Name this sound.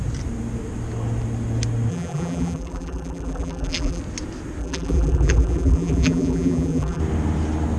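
motor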